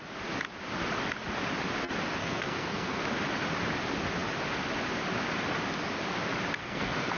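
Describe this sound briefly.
Steady rushing noise throughout.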